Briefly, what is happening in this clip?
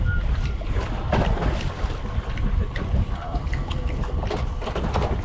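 Wind buffeting the microphone over sea water washing against the hull of a small boat, with scattered clicks and knocks from handling a baitcasting reel.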